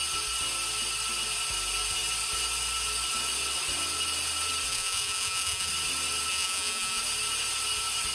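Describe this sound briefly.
IM 202D on-car brake disc lathe skimming a brake disc, its cutting tips working both faces of the spinning rotor at once. The cutting noise is steady and even, with a constant high whine.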